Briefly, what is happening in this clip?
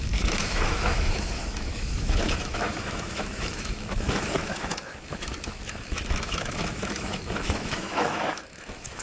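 Mountain bike descending a rough downhill trail: tyres rumbling over dirt and rocks, with irregular knocks and rattles and surges of louder noise.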